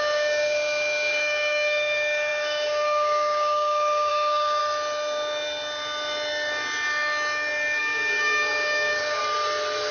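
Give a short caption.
CNC router spindle cutting a panel pattern into an MDF door blank: a steady high whine whose overtones come and go as the cut moves.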